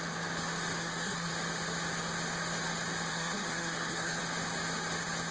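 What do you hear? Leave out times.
Steady cabin noise of a jet airliner taxiing with its engines at idle: an even rushing hiss over a constant low hum.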